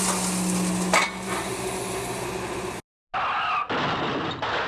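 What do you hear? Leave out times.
Liebherr scrap-yard material handler working.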